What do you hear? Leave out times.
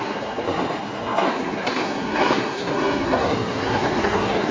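Kintetsu electric commuter train running through the station at speed, wheels clicking over the rail joints.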